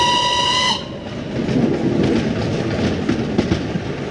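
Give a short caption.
Steam train passing.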